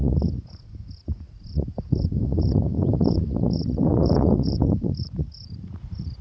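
Wind buffeting the microphone in gusts, dying down near the end, over a steady train of high, insect-like chirps repeating two to three times a second.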